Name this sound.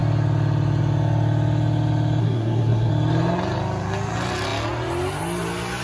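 car engine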